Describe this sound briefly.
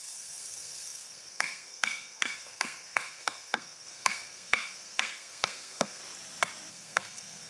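A steady high insect drone runs throughout.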